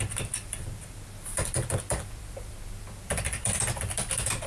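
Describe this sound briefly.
Typing on a computer keyboard: bursts of keystrokes with short pauses between them.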